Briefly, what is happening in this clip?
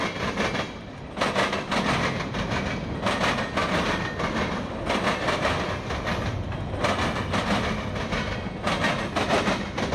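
Loaded freight cars (tank cars and covered hoppers) of a passing CSX freight train rolling by close at hand. Their steel wheels clatter in loud, rapid, repeated knocks over the rail joints and the track crossing, with short lulls between cars.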